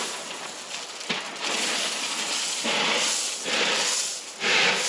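Track ballast (stone chippings) pouring out of a cut-down plastic container onto the trackside, a continuous hiss of running gravel that comes in surges, starting about one and a half seconds in and loudest near the end.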